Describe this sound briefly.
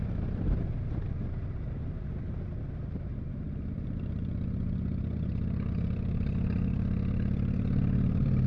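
A 2007 Harley-Davidson Dyna Street Bob's Twin Cam 96 V-twin running under way.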